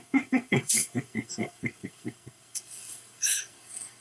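Men laughing: a quick run of short 'ha' pulses, about five a second, fading out over two and a half seconds, then a short breath.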